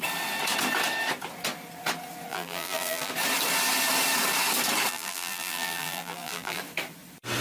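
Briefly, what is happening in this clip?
Home inkjet printers at work: the paper feed and print-head carriage whirring and clicking in quick mechanical runs.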